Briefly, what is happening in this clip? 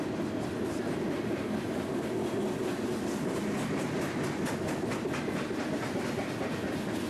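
Freight train of coal hopper cars rolling past close by: steady rumble of wheels and cars with a continuous clickety-clack over the rail joints.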